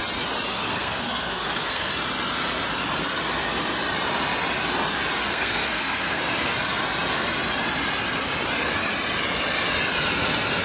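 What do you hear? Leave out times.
Pressure washer spraying a continuous jet of water onto concrete to rinse it: a steady hiss whose tone wavers slowly as the spray moves.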